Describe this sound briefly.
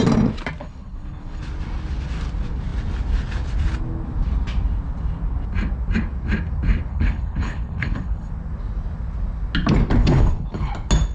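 Tools and metal parts being handled at a steel bench vise.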